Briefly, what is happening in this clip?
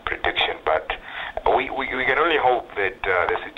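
A man speaking over a telephone line, the voice thin and cut off above about 4 kHz.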